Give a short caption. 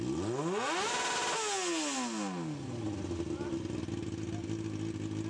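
Motorcycle engines run one after another.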